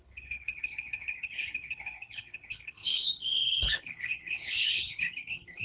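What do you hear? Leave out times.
Yellow-vented bulbul (trucukan) calling.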